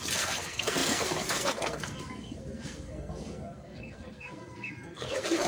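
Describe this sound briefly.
Water splashing and streaming back into a plastic tub as long wet hair is dunked, lifted out and squeezed by hand. The splashing comes in uneven spells.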